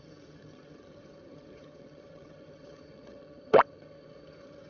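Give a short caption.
Robot vacuum running with a steady hum and a constant whine.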